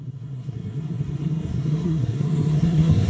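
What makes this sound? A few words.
rumble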